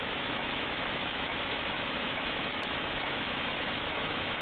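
American pendulum alarm clock ticking steadily, its ticks faint under a steady hiss; the alarm is not ringing.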